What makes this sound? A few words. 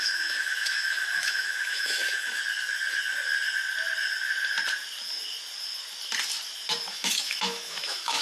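spoon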